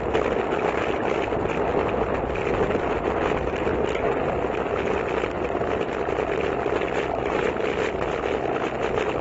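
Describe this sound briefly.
Steady wind and rolling noise of a bicycle ride, mixed with the hum of motor traffic on the roadway alongside.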